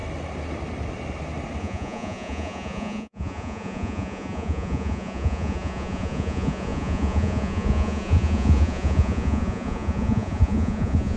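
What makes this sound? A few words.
excavator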